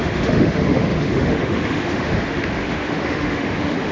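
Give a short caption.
Steady wind noise rushing over the microphone of a camera carried on a moving bicycle.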